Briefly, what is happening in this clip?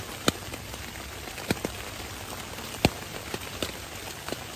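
Heavy rain falling on a tarp overhead: a steady hiss with irregular sharp taps as single large drops hit the fabric.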